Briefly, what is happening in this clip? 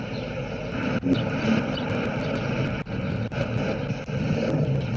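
Steady street traffic and vehicle engine noise.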